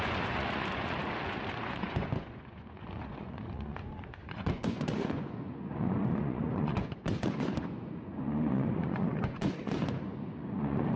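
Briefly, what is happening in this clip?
Aerial fireworks shells bursting in a rapid, continuous barrage of sharp bangs.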